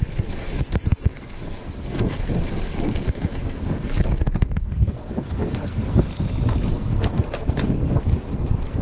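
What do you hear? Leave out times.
Wind buffeting the microphone of a mountain bike moving fast down a dirt singletrack, with tyres running over dirt and the bike rattling and clicking over bumps.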